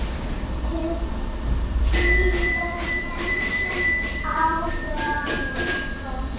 cologne, ubierring, kindergarden - cologne, ubierring, inside kindergarden
soundmap nrw: social ambiences/ listen to the people in & outdoor topographic field recordings